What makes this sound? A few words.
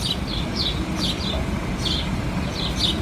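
bird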